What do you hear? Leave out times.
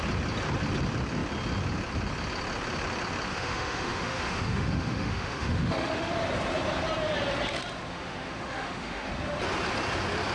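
Fire engines running with a steady engine noise, changing abruptly several times, with short bits of distant voices.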